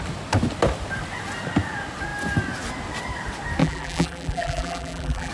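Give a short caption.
Sharp plastic knocks and clacks as the panels of a Porta Bote folding boat are unfolded and fitted into the hull.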